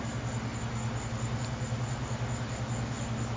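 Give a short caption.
Steady low mechanical hum from a running machine, unchanging throughout, with a faint high steady whine above it.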